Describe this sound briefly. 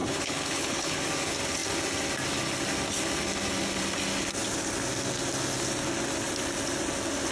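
Slices of marinated Korean BBQ meat sizzling steadily on a hot ridged grill pan, with a few sharp clicks of metal tongs against the pan as the meat is turned.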